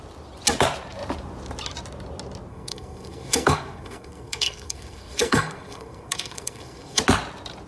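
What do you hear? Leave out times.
Traditional bow shooting arrows in quick succession.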